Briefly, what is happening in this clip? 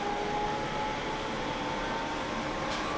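Running sound inside a JR East 701 series 1500-subseries electric train: the traction motor and inverter whine climbs slowly in pitch as the train gathers speed, over steady wheel and rail noise.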